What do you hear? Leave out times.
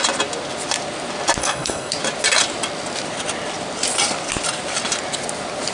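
PVC electrical tape being pulled off the roll and wound by hand over a spliced wire wrapped in a thin aluminium shield.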